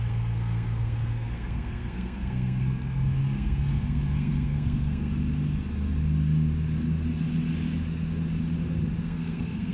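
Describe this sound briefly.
Diesel train engines idling with a low rumble.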